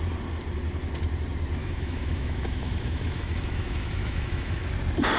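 1999 Honda CBR900RR FireBlade's inline-four engine idling steadily as a low rumble while stopped, with a sudden loud burst of noise about five seconds in.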